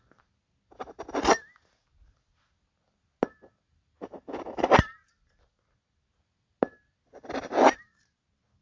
Sound effects > Objects / House appliances
This sound was made by shakily scraping the bottom of an aluminum deodorant can on my wooden floor, and then lifting it up so you can hear the can resonate. Use this sound however you like. Recording device used: Phone Microphone